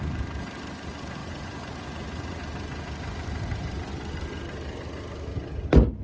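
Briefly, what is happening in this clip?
2012 Kia Sportage's 2.4-litre four-cylinder engine idling steadily, heard under the open hood.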